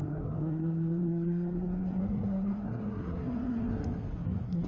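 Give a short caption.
McLaren 540C's twin-turbo V8 heard from inside the cabin at track speed. It repeatedly climbs in pitch under acceleration and drops back at each gear change.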